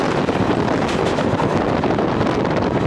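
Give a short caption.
Steady running noise of a passenger train at moderate speed, heard from a coach doorway: wheels rolling over the rails.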